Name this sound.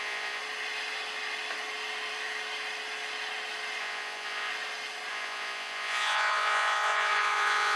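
jointer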